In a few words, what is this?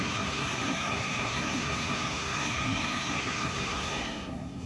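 kitchen appliance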